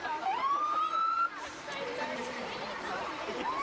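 An emergency vehicle's siren gives one short rising whoop, climbing for about a second and cutting off suddenly, amid crowd chatter.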